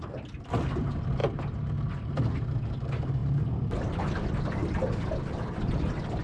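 Small aluminium boat under way: its outboard motor running steadily, with the rush of water along the hull. The motor noise comes up strongly about half a second in.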